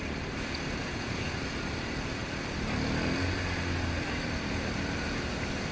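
Steady low outdoor rumble, with a low engine drone that swells and rises slightly in pitch from about two and a half seconds in.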